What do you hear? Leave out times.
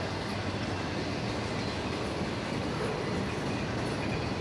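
Freight train of autorack cars rolling past: a steady rolling noise of wheels on rails.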